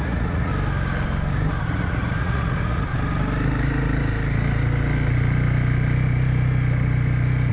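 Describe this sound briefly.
Honda CRF250 Rally's single-cylinder engine running as the bike rides along, its pitch holding fairly steady with small rises and dips.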